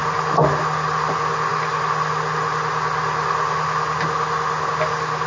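A boat's engine running with a steady drone, with one sharp knock about half a second in and a few faint ticks after.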